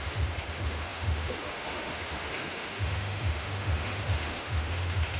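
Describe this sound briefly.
Steady rain falling on garden plants and wet concrete, with a few louder drips and a low rumble underneath that comes and goes.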